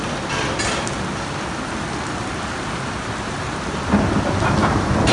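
Rain falling steadily, with a louder low rumble coming in about four seconds in.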